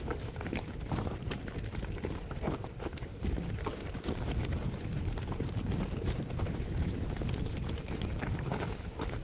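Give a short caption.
Mountain bike rolling fast down a dirt singletrack: tyres running over earth, dry leaves and stones, with frequent sharp knocks and rattles from the bike over the rough ground, under steady rumbling wind noise on the microphone.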